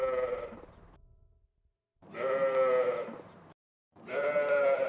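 Sheep bleating: three long, quavering bleats with short silences between them.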